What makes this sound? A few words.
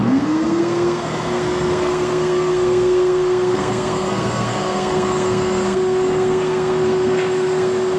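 shop vacuum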